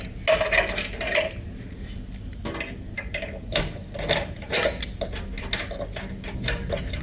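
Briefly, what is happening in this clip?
Small screwdriver backing the power supply's mounting screws out of a metal PC case: many irregular metallic clicks and scrapes as the tip turns in the screw heads.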